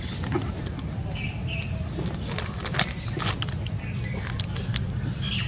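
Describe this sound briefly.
Clear plastic sheeting rustling and crackling as a cat paws and claws at it, in scattered short bursts.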